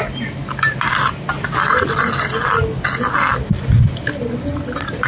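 Steel spoon stirring in a small clay pot as cornflour slurry is poured in: faint, short scrapes with a few light clinks of metal on clay.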